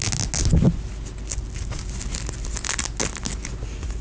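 Velcro (hook-and-loop fastener) on the back of a shirt being ripped open, a ripping rasp in the first second and another around three seconds in.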